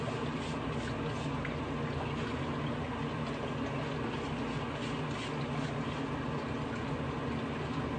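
Water splashing and running in a kitchen sink as crabs are scrubbed clean by hand, with a few short scratchy scrubbing strokes, over a steady low hum.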